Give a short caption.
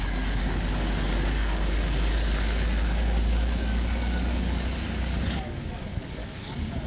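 Cars passing slowly along a wet, potholed gravel road, engines running and tyres on the muddy surface.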